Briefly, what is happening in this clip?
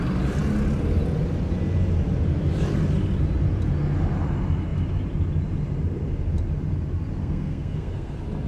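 Car driving through city streets.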